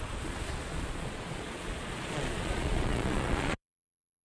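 Sea surf washing up the beach, a steady rushing that swells slightly, then cuts off abruptly about three-quarters of the way through.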